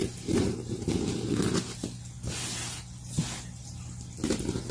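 A shipping package being torn open and handled: tearing and crinkling of packaging with scattered knocks, and a longer tear about halfway through.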